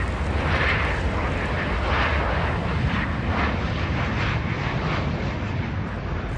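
Jet engines of a Ryanair Boeing 737 on final approach to land, a steady jet rumble and roar passing by, easing slightly towards the end.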